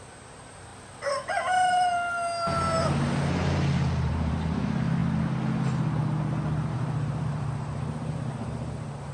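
A rooster crows once, a long call slightly falling in pitch, starting about a second in. From about two and a half seconds in comes a loud, steady low buzz of a honeybee colony clustered on the front of its hive, the sign of a colony that is swarming or getting ready to swarm.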